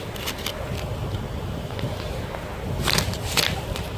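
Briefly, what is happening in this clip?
A few short crackling rustles, like plastic food packaging being handled while a piece of food is tossed to the cats.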